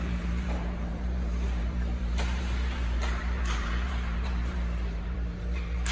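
Ice hockey play: about five sharp cracks of sticks and puck, the loudest about five and a half seconds in, over a steady low hum.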